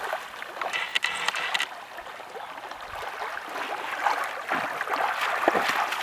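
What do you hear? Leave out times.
Dogs splashing into a lake and swimming.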